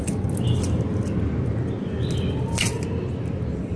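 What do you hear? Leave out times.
Kitchen knife blade cutting and scraping into a dry, hatched-out praying mantis egg case (ootheca): a run of short scrapes and crunches.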